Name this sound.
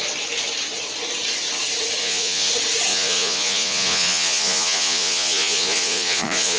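running water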